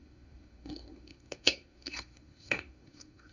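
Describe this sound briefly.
Thin soft plastic cup of slime being squeezed and handled, crackling and clicking while sticky slime peels away from its walls. Irregular sharp clicks.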